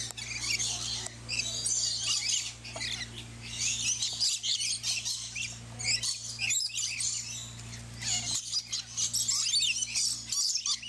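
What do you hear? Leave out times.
A flock of lorikeets screeching and chattering without a break, many short shrill squawks and chirps overlapping. A steady low hum runs underneath.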